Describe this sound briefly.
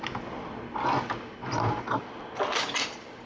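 LEGO plastic pieces clicking and clattering as they are handled and pressed together, a string of small irregular clicks.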